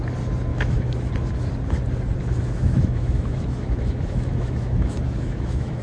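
Boat engine droning steadily and low across the water, with a few faint clicks.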